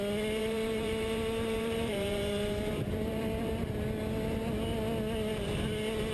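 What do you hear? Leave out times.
125cc two-stroke shifter kart engine running hard at high revs, heard from on board. Its pitch wavers, dipping and climbing back as the kart slows and accelerates.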